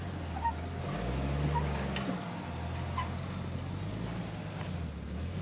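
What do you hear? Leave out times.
Jeep Cherokee XJ engine running under load as it crawls over slickrock, its revs rising and falling several times, with a few sharp clicks over it.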